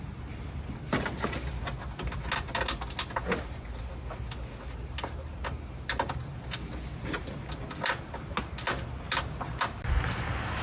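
Irregular light clicks and taps of hands working small parts and tools under an open truck hood while a hood gas strut is fitted, coming in small clusters of a few clicks at a time.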